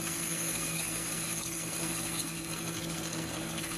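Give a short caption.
Metal lathe boring an internal taper under hand feed from the compound slide.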